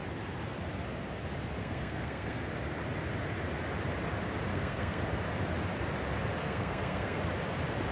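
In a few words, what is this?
waterfall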